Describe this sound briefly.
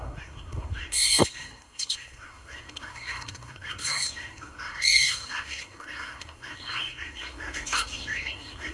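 Sun conures screeching in repeated bouts of loud, harsh, wavering calls, over quieter chirping and wing flutters from the small parrots around them.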